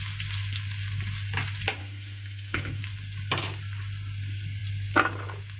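Chopped onions frying in hot oil with a steady sizzle. Every second or so there is a short click or scrape as they are stirred in the pan.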